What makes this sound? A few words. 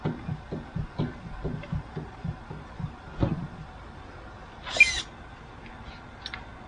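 model engine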